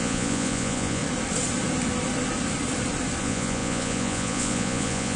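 Steady fan-like hum of commercial kitchen ventilation over a gas range, with a steel ladle stirring thick, simmering sauce in a pan.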